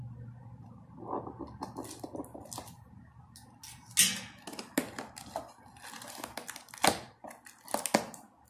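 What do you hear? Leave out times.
A cardboard product box being opened by hand.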